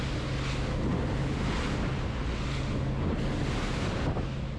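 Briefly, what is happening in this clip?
A center-console boat running fast on three outboard motors: a steady low engine drone under the rush of water and spray, with gusty wind buffeting the microphone throughout.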